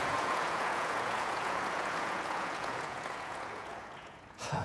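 Church congregation applauding, the clapping dying away steadily over about four seconds, with a short louder sound just before the end.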